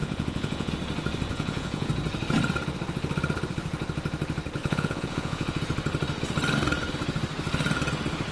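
Honda Super Cub 90's small single-cylinder four-stroke engine idling with a steady, even exhaust beat through an aftermarket muffler.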